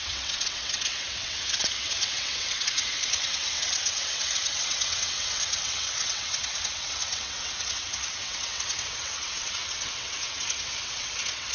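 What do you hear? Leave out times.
N-gauge model steam locomotive and coaches running on plastic track.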